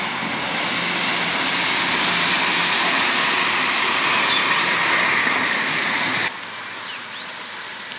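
Steady hiss of traffic on a highway below, with a faint low hum. About six seconds in it cuts off suddenly to a much quieter background with a few light ticks.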